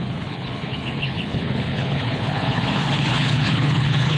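A motor engine drones steadily and gets louder toward the end.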